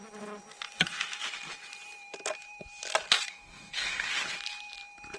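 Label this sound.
metal detector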